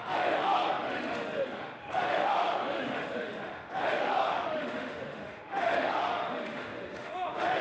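A crowd of protesting workers chanting slogans in Persian in unison, a new loud phrase starting about every two seconds, five in all.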